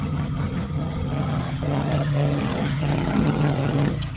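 Dirt bike engine revving unevenly under load as the motorcycle climbs a steep rock step, with a sharp knock about three and a half seconds in.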